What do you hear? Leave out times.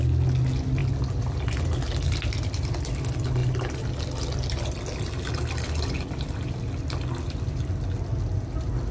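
A metal spoon stirring and scraping thick tomato spaghetti sauce in a metal pan.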